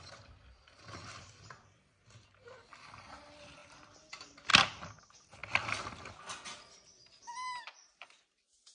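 Baby monkey rummaging in a woven plate of food: rustling and scraping, with one sharp knock about halfway through that is the loudest sound. Near the end comes a brief high squeak.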